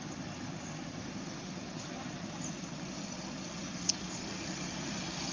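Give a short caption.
Outdoor background noise of indistinct voices and road traffic.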